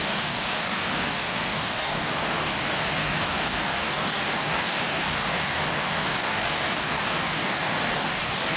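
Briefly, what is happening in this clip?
Steady rushing of river water, with faint high-pitched bird calls: about five short runs of quick, thin notes scattered through.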